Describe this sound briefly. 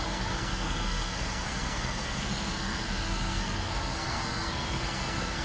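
Electric heat gun running steadily, its fan blowing hard with a steady hum, used to heat-shrink tint film onto a windshield.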